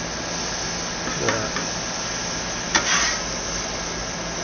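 Banana slices, bacon and French toast sizzling on a flat-top griddle, with a steady hiss, while a metal spatula scrapes across the cooktop twice, about one and a half and three seconds in.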